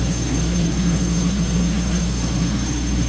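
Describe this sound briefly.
Steady low electrical hum with a thin high whine and hiss, unchanging throughout: the noise floor of a silent film's transfer, with no other sound on the track.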